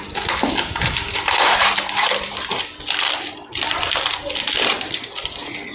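Plastic packet crinkling and rustling as it is handled, a run of crackly rustles that dies away about five seconds in.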